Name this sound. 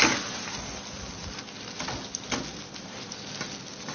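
stirring spoon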